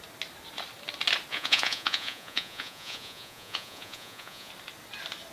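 A sheet of paper being folded and creased by hand: short crinkles and rustles bunched together from about half a second in, then a few scattered clicks.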